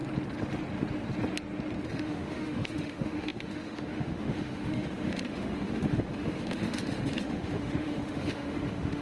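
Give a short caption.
Wind rushing over the microphone on a moving bicycle, with road noise, a steady hum and frequent small clicks and rattles from riding over the pavement.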